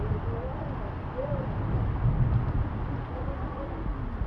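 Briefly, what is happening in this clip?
Steady heavy rain falling on a corrugated sheet-metal roof and the ground, slowly easing in loudness, with faint voices in the distance.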